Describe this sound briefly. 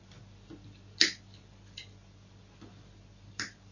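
Small side cutters snipping the thin balance wires on an 18650 lithium battery pack.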